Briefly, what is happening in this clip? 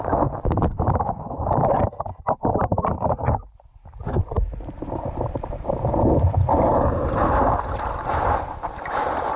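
Creek water flowing over a rocky bed, heard through an underwater camera's housing.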